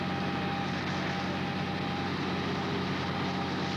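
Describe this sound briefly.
Steady drone of fire truck engines running, mixed with the broad hiss of hose streams spraying water.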